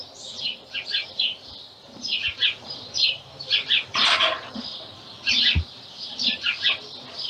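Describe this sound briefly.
Small birds chirping.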